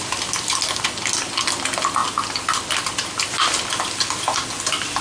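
An egg being beaten for an egg wash in a small cup: light, rapid, irregular clicking of the utensil against the cup, with one sharper click about three and a half seconds in.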